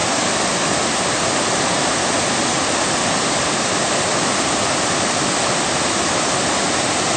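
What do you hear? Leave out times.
Bald River Falls rushing: water pouring over a rock ledge and sliding down a steep rock face, a loud, steady rush with no change.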